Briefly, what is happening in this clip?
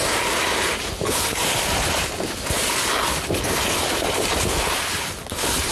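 Skis scraping over packed snow, the rush swelling and fading with each turn, mixed with wind blowing across the microphone.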